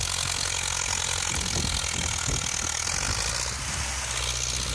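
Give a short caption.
Zetor 5718 tractor's three-cylinder diesel engine running steadily under load as it pulls a reversible plough through the soil.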